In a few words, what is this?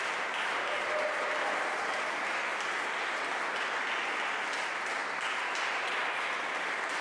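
applause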